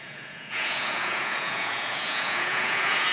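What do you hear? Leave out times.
A steady rasping, scraping noise, like something rough being rubbed or scraped.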